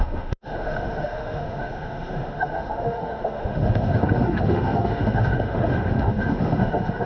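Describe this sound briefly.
Scuba diver breathing through a regulator underwater: three short hissing inhalations and, between them, two longer low rushes of exhaled bubbles.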